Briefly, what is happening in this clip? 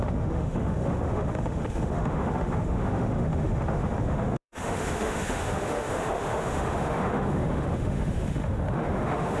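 A moving motor vehicle's engine and road noise, a steady dense rumble with the rush of travel, broken by two brief dropouts where the recording is cut.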